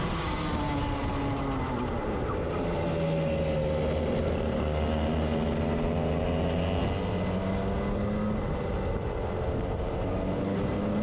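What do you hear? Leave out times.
Racing kart engine at full race pace, its pitch repeatedly climbing on the straights and dropping into the corners.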